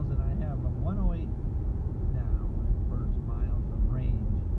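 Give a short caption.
Steady road and tyre noise heard inside the cabin of a Tesla Model S 85D cruising at about 60 mph, with no engine note. Voices talk in stretches over it.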